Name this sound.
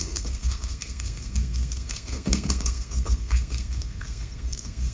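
paintbrush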